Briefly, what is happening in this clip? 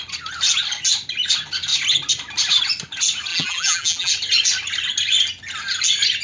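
A group of budgerigars chattering: a dense, rapid warble of chirps and squawks.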